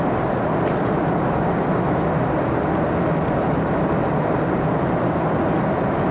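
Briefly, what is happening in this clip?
Steady cabin roar inside a Boeing 737-300 at cruise: airflow and engine noise from its CFM56 turbofans, heavy in the low and middle range with a low hum underneath.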